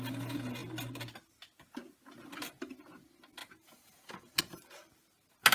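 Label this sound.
sewing machine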